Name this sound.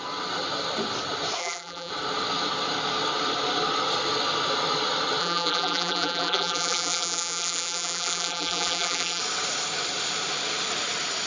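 steam locomotive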